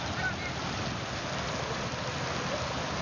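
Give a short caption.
Heavy rain pouring steadily, with a dense low rumble underneath.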